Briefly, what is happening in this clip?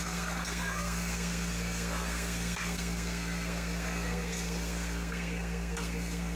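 Metal tongs clicking now and then against a wok as chicken pieces are turned over a gas flame, over a steady hum.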